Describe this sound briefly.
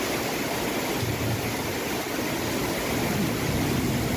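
Heavy rain pouring down in strong gusting wind, a loud steady rush, with the wind buffeting the microphone.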